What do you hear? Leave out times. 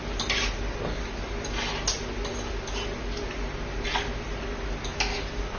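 Metal spoon and fork clinking on a ceramic plate as they are set down.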